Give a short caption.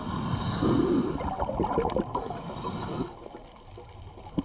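Scuba diver breathing through a regulator, heard underwater.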